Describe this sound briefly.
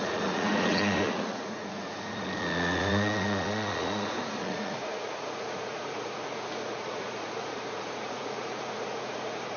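Shark Navigator upright vacuum cleaner running steadily.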